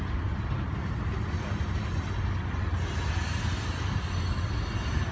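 Coal train's cars rolling past, a steady rumble of steel wheels on rail, with faint high-pitched squeal partway through.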